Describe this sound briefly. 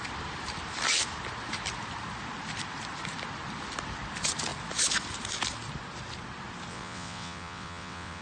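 Steady low outdoor background rumble with a few faint clicks.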